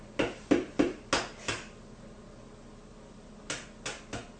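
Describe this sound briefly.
An egg knocked against the rim of a mixing bowl to crack it: about ten sharp taps in three bunches, with pauses between.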